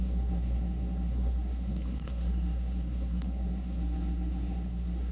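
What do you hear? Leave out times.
Steady low electrical hum, several even tones held unchanged, with faint scattered clicks and ticks. It is the noise of the transfer, since the film footage itself has no soundtrack.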